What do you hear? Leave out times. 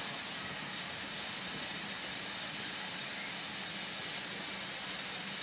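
Steady hiss of escaping steam from LMS Ivatt Class 2MT tank locomotive 41241, with no exhaust beats.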